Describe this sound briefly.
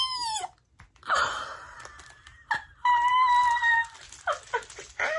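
A woman squealing with excitement.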